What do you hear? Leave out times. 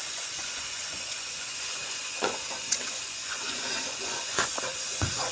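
A steady hiss, broken by a few short clicks and knocks.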